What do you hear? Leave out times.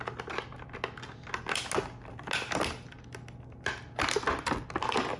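Stiff clear plastic toy packaging crinkling and crackling as it is handled and pulled apart, in uneven spells of sharp crackles.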